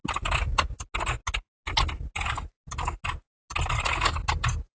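Computer keyboard typing: quick runs of keystrokes broken by short pauses.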